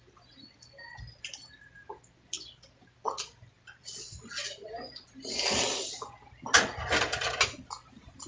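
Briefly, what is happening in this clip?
Close-up wet eating sounds of a person chewing sticky braised pork leg skin and meat: many short smacks and clicks of mouth and fingers.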